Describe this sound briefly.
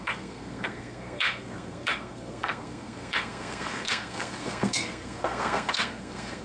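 Wooden kendama clacking as the ball is caught on the cups and spike.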